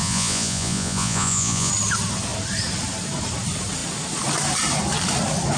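Outdoor background with a steady low hum, a faint high squeak near the start and a few sharp clicks about two-thirds of the way through.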